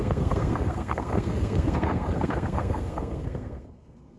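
Strong wind buffeting the microphone over the rush of waves aboard a sailing catamaran under way in rough water. It cuts off abruptly near the end, leaving a much quieter low rumble.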